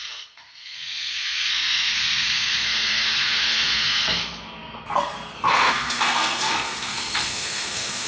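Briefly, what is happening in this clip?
Shower water running steadily.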